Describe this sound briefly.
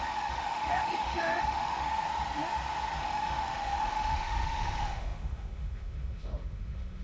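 Hand-held electric hair dryer running steadily, blowing air at close range with a constant whirring hum.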